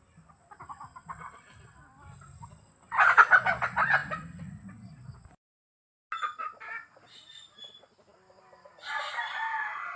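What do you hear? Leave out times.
Native chickens calling.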